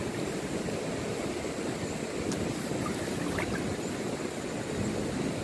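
Steady rush of shallow river water, with a few faint ticks in the middle.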